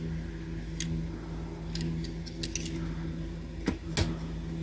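A few light clicks of small diecast metal toy vans being handled and set down on a table, the sharpest about four seconds in, over a steady low hum.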